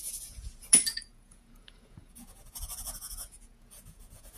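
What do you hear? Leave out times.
Pencil scratching across sketchbook paper in bursts of shading strokes.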